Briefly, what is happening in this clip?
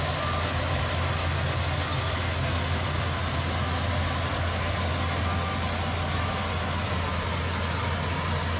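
Shantui crawler bulldozer's diesel engine running steadily under load.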